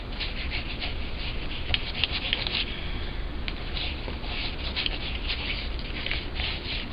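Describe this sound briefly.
Cloth rubbed and dabbed over embossed aluminium foil tape on cardstock: an uneven, scratchy, crinkly rustle of many short strokes.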